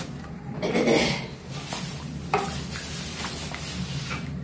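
A metal spoon stirring thin red fish-curry gravy in a pan, mixing in pieces of kudampuli (Malabar tamarind). There is a louder stretch of wet stirring about a second in, then a few light clinks and scrapes against the pan.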